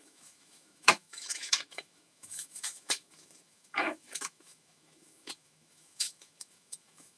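Paper scraps being handled and pressed by hand onto a collage journal page: scattered short rustles and light taps, the sharpest a single crisp tap about a second in.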